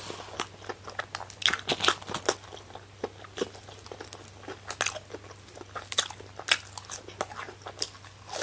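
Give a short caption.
Close-up eating sounds: bites and chewing of crispy fried fast food, onion rings and curly fries with a sandwich, giving irregular crunches throughout. A faint steady low hum runs underneath.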